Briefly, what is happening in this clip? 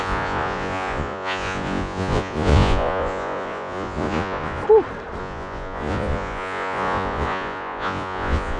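Ice hockey play heard from a goalie's body mic: a steady rink hiss with scattered sharp clacks of stick and puck.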